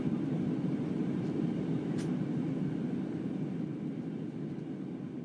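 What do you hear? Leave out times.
Steady cabin roar of an Airbus A319 in climb after take-off.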